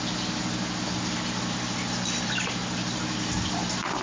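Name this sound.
budgie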